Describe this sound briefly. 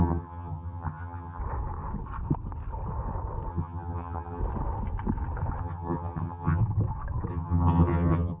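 Underwater ambience heard through a waterproof camera housing: a steady muffled rumble of moving water with scattered clicks and knocks.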